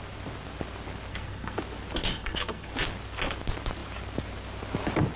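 Footsteps, a scattering of irregular light taps and knocks, over the steady hiss of an old film soundtrack; the sharpest knock comes near the end.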